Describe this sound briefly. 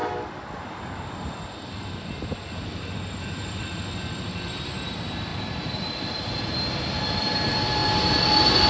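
Pacific Surfliner train led by a Siemens SC-44 Charger locomotive sounding its horn repeatedly on approach: a short blast, two quick ones, two longer blasts, another short one.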